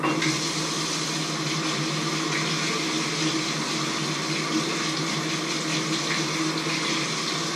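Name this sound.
water tap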